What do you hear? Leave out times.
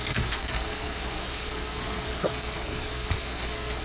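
Computer keyboard keystrokes in scattered short runs of clicks, over a steady faint hum.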